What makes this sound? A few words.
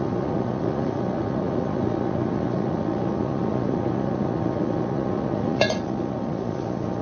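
machine hum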